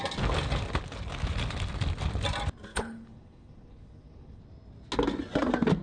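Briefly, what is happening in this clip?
Frozen broccoli florets rattling as they are poured from a plastic bag into an air fryer's metal basket.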